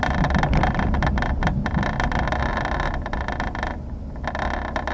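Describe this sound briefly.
Cabin noise of a police patrol car driving: a steady engine and road-noise rumble with frequent small rattles and clicks from the interior.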